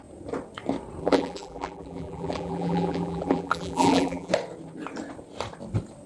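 Crunching and biting into a chalky block coated in wet clay slurry: irregular sharp snaps and crunches, a denser gritty stretch of chewing in the middle, and the loudest bite about four seconds in.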